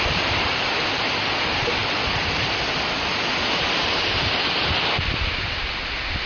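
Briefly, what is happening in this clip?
Heavy rain pouring down in a steady, dense hiss, with strong wind gusting on the microphone as low rumbles.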